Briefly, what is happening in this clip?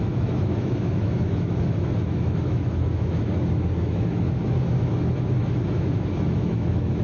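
Fast passenger boat under way at speed: its engines run at a loud, steady drone, mixed with the rush of the foaming wake.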